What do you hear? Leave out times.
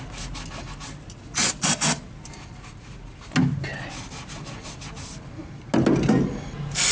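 Aerosol brake cleaner sprayed from a can in about four short hissing bursts, with rag wiping and a few light knocks of handling in between.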